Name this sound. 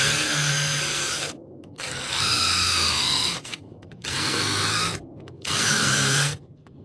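cordless drill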